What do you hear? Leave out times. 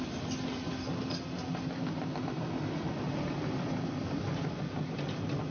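Volvo tracked excavator's diesel engine running steadily, with clanking and squeaking from its steel tracks as it travels.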